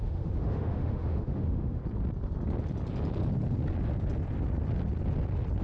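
A small fishing boat's engine running steadily at speed, with heavy wind buffeting the microphone.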